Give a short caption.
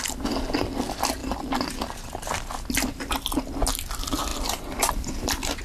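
Close-miked eating sounds: biting into and chewing Korean sundae (blood sausage), with many short sharp mouth clicks following one another steadily.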